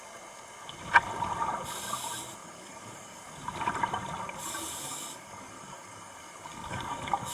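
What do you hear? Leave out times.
Diver breathing through a scuba regulator underwater.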